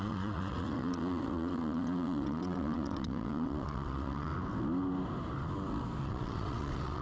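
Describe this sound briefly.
Motocross bike engine heard close up from the bike itself, racing round a dirt track. The revs rise and fall again and again as the rider accelerates, shifts and backs off through the corners.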